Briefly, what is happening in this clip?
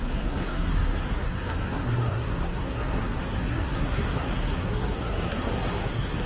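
Steady city street ambience in the rain: road traffic running on wet pavement, an even hiss over a low rumble.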